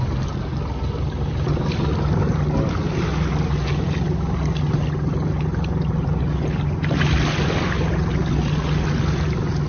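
Boat motor running with a steady low hum at slow trolling speed, with water washing along the hull.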